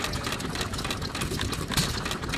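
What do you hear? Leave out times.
ARCO Type GH 2 hp hit-and-miss engine (Hercules, about 1924) running.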